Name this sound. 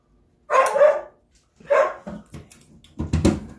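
smoke alarm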